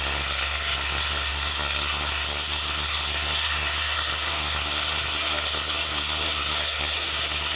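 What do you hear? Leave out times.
Belarus 510 tractor's four-cylinder diesel engine running under heavy load, pulling a heavily loaded trolley in high gear. It is a steady low engine note that sags a little and recovers.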